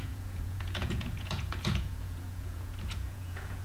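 Typing on a computer keyboard: a handful of irregularly spaced key clicks over a low steady hum.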